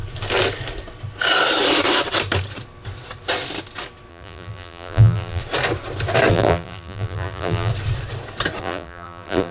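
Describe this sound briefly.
A taped cardboard shipping case being torn open and its sealed trading-card hobby boxes slid out and stacked: cardboard tearing and scraping.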